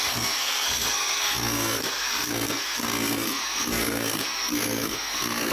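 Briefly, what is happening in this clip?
Harbor Freight SDS rotary hammer with a wide flat chisel bit, hammering and chipping through a concrete shower base.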